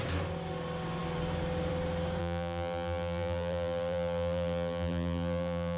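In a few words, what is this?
skid steer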